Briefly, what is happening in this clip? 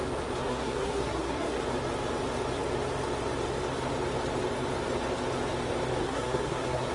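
Crawler sideboom tractor's diesel engine idling steadily.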